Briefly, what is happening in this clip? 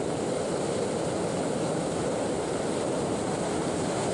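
Heavy storm surf driven by a typhoon, breaking continuously in strong wind, in a steady, unbroken wash of noise.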